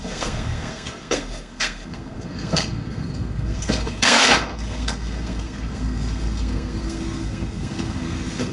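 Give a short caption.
Metal bicycle parts and tools being handled at a repair stand: scattered clicks and knocks.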